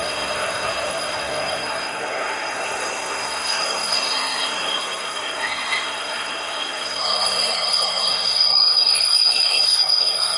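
Passenger train coaches rolling slowly, their steel wheels squealing against the rails in several steady high-pitched tones. The squeal gets louder about seven seconds in.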